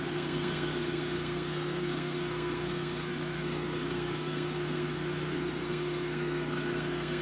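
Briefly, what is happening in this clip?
Homebuilt sawmill's engine running steadily with a constant hum.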